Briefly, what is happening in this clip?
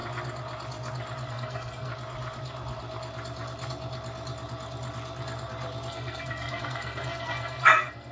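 Domestic electric sewing machine running steadily, stitching a straight seam.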